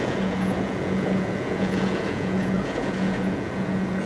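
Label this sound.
truck engine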